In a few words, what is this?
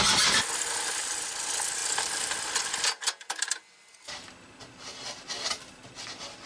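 hacksaw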